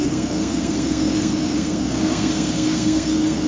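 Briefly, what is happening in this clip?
Steady electric motor hum of an airbrush painting setup, with a soft hiss of the airbrush now and then as thinned paint is misted onto the plastic model.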